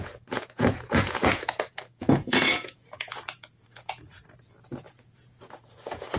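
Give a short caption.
Hammer tapping cable staples into a wooden stud to fasten Romex cable. A few scattered blows come first.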